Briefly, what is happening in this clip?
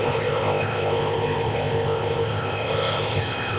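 Two-stroke chainsaw cutting into the trunk of a large red fir snag during felling.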